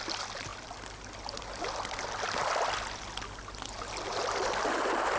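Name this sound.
waves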